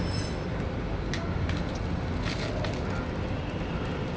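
Plastic packing wrap rustling and crackling now and then as wrapped sheets are handled, over a steady low background hum.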